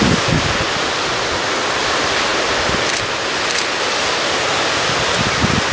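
Small waves breaking and washing up a sandy beach, a steady surf hiss, with brief low gusts of wind on the microphone near the start and again near the end.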